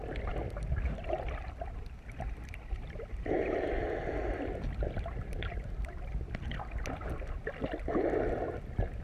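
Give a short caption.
A snorkeler breathing through a snorkel, heard muffled underwater through a chest-mounted GoPro's housing.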